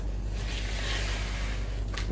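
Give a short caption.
Spatula scraping and pushing crumbly oat-and-cocoa cookie dough around a mixing bowl: a rough swishing in repeated strokes.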